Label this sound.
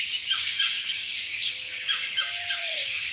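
birds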